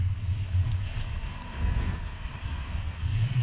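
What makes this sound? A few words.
skiing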